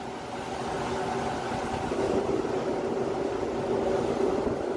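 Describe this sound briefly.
Steady wind rushing over the microphone on the open deck of a ship under way, with a constant low hum from the ship's machinery and the wash of the sea along the hull.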